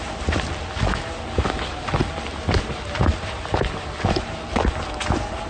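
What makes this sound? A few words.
footsteps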